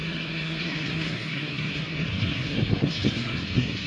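Tractor diesel engine running steadily while pulling a rotavator through dry soil; the steady hum breaks into uneven pulses about halfway through.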